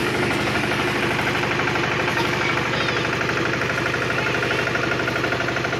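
Old farm tractor engine running steadily with an even, rapid chug.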